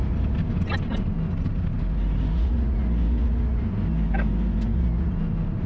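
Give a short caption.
Triaxle dump truck's diesel engine running on the road, its pitch rising and falling several times.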